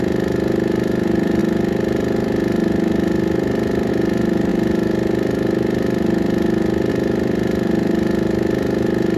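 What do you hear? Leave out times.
Steady mechanical hum of a 16mm film projector running, several held tones over a fast low flutter, unchanging throughout.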